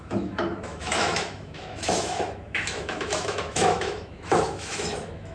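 Kitchen utensil noise: a metal spoon or ladle scraping and knocking in a frying pan in irregular strokes, with a few sharper clinks.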